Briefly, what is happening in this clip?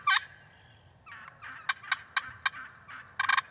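Wild turkeys calling: the tail of a string of yelps, a quick run of short notes.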